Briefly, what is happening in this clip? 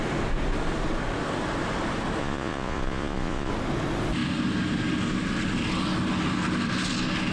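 Claas Xerion tractor working on a maize silage clamp, a rough steady engine noise.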